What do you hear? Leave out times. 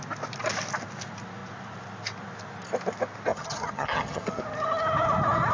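Chickens clucking in short scattered notes.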